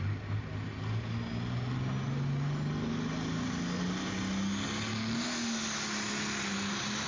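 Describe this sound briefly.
Hot farm tractor's engine pulsing.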